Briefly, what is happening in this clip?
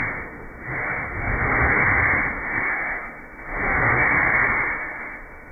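Slowed-down swishes of a bristle paintbrush dragged over a rough, textured paint surface.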